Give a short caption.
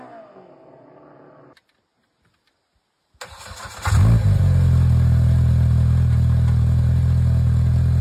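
Polaris RZR Pro R side-by-side's four-cylinder engine in an exhaust comparison, in three clips parted by short silences. First a run fading as the machine drives away.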